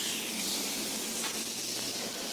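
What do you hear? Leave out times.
Hands pressing and sliding over bare skin in a deep tissue massage of the lower back, heard close up through a microphone strapped to the masseur's wrist.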